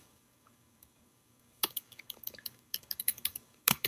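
Typing on a computer keyboard: a few key clicks at the start, a pause of about a second and a half, then a quick run of keystrokes.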